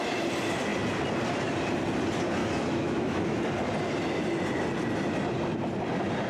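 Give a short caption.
Freight cars of a double-stack intermodal train rolling past, with a steady rumble of steel wheels on the rails and wheels clicking over the rail joints.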